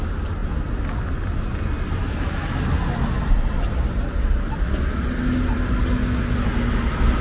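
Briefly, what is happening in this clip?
City street traffic: cars driving past.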